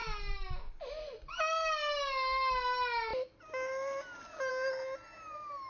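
A two-year-old toddler crying: several long, high wails one after another with short breaks between, each sliding down in pitch as it ends.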